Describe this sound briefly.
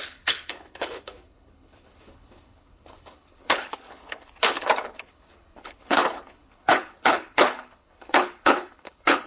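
Hammer blows on a steel pry bar, prying the nailed pickets off an old wooden fence gate.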